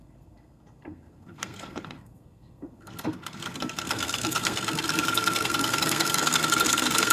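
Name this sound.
sewing machine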